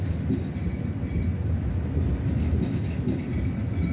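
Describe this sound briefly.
Italo AGV high-speed electric train pulling out at low speed: a steady low rumble of wheels and running gear, with wheels clicking over rail joints and a faint thin squeal from the wheels.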